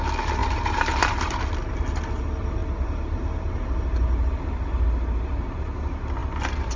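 Car interior with the engine idling and the air conditioning blowing: a steady low hum, with a couple of short clicks about half a second in and near the end.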